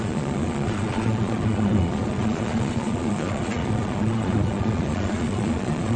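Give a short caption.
Kolbus KM 600 perfect binder running in production: a steady mechanical hum and clatter with a regular repeating beat as the machine cycles.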